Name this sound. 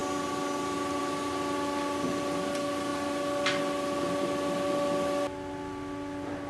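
drone and knocks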